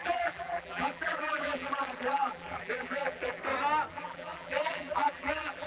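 Continuous fast talk from a commentator calling the timing, with tractor engines running underneath.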